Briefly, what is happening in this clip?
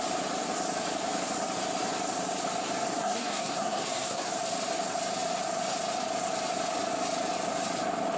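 Long belt sander running with a steady hum, a wooden axe handle pressed against the abrasive belt and rasping as it is sanded.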